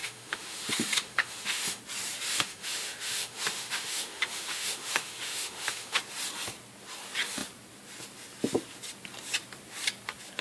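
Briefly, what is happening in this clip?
A cat scratching and pawing at a cardboard box with its claws: a quick, irregular run of dry scratches.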